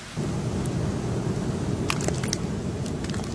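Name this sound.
wind and surf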